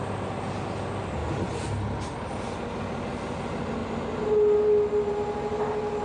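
Emergency vehicle traffic: steady engine and road noise, with a steady high tone starting about four seconds in and pulsing a few times.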